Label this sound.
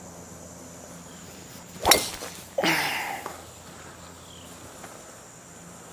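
golf shot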